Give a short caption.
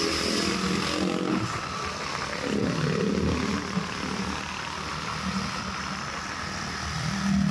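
Motorcycle engine running while riding.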